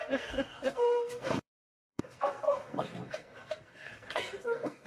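Several people laughing, at first in quick rhythmic bursts of about five a second, then looser chuckling. The sound cuts out completely for about half a second around one and a half seconds in.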